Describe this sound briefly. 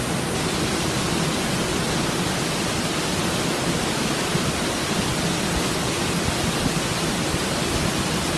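A curtain of water pouring down and splashing onto rocks and into a pool, recorded close up: a steady, hissy rush of falling water.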